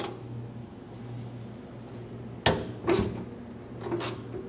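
Metal hand tools working the chrome nuts on car trim. A sharp metallic click comes a little past halfway, and two short clattering scrapes follow about half a second and a second and a half later, over a steady low hum.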